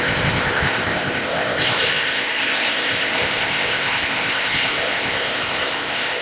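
Vertical band sawmill running steadily, its blade cutting lengthwise through a mahogany log. The sound turns brighter and hissier about one and a half seconds in.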